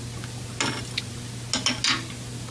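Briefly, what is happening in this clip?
Wooden and metal vacuum-chuck parts (a turned wooden disc, a threaded lamp rod, a bearing hub) knocking and clicking as they are handled and set down on a lathe's metal bed: a few scattered knocks.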